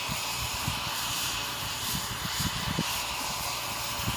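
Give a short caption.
Turbine-powered Align T-Rex 700 RC helicopter in flight: the small gas turbine's steady high whine over the rotor.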